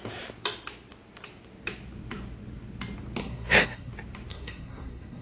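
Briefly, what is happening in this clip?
Irregular clicking and clacking of push buttons and switches on a homemade busy box as a toddler presses them, with a few louder knocks against the wooden panel.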